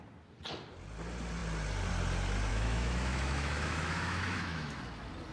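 A van driving past close by, its engine and tyre noise swelling to a peak about halfway through and then fading away.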